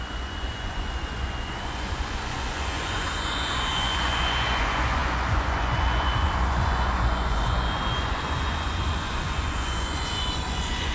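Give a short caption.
Radio-controlled trainer model airplane in flight, its motor and propeller whining steadily with a few small steps in pitch as the throttle changes.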